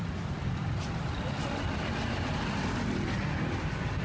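Street traffic noise: a steady engine rumble from passing vehicles, swelling somewhat in the second half.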